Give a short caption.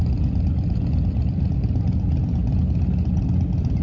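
Many large motorcycle engines idling together in a steady, loud low rumble.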